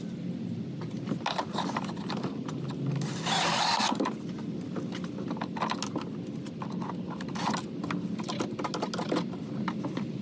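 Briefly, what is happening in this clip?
Cordless drill driving screws through an RCA distribution block's mounting tabs into wood.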